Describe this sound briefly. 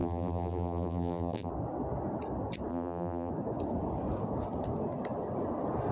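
Steady low rumbling noise of a roadside outdoors, traffic and wind on the body-worn microphone, with a few faint clicks.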